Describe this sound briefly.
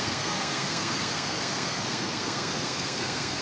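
Steady, even rushing noise of the ambience in a large indoor shopping-mall atrium, unchanging throughout.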